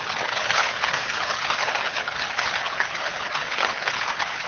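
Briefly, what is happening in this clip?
Steady rain falling on a clear plastic umbrella held overhead: a dense, even hiss with many small ticks of individual drops.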